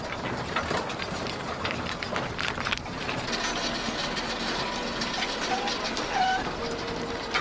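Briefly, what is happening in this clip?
Potato windrower working a row: a steady engine drone with the rattle of its chain conveyor and the clatter of soil, rocks and potatoes.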